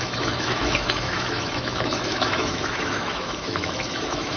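Chicken karahi gravy bubbling in a nonstick pan while a spatula stirs it, a steady wet bubbling with small scrapes and clicks of the spatula. Only a little water is left in the gravy and the oil is starting to separate.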